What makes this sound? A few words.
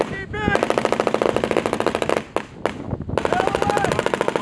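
machine gun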